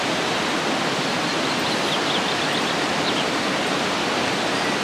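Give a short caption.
Steady, even outdoor background hiss.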